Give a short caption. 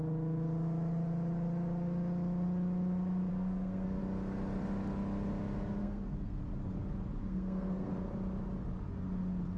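Nissan 370Z's VQ V6 breathing through a titanium Tomei cat-back exhaust with test pipes, accelerating hard at high revs.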